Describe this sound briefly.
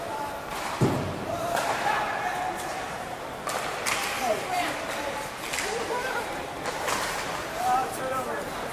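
Ice hockey game in play at an indoor rink: sharp knocks and thuds of pucks, sticks and players against the boards and glass, scattered throughout, with players' and spectators' voices.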